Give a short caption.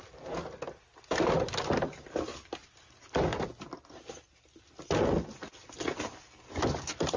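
Split firewood being handled and stacked, logs knocking and thudding against each other and the woodpile in irregular strokes.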